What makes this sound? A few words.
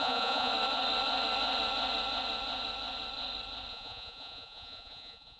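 reciter's voice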